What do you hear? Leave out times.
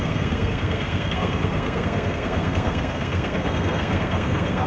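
Street traffic noise, a steady rumble of motor vehicles running.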